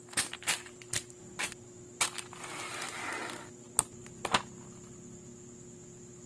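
A plastic bag of building bricks crinkling and crackling in the hands, then a paper instruction sheet rustling as it is unfolded, with two sharp snaps of the paper about four seconds in. Afterwards only a steady electrical hum is left.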